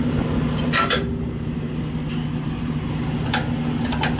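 Semi-truck diesel engine idling steadily, with a few sharp metallic clinks as the air-hose gladhands are handled and coupled to the converter dolly, one of them ringing briefly about a second in.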